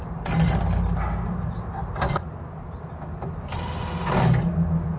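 DeWalt 12V brushless cordless impact driver running in short bursts, the loudest about four and a half seconds in, driving the screws that fasten a metal light-fixture crossbar to an electrical box.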